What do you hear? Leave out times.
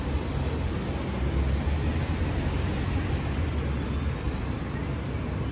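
Steady road traffic on a busy city street.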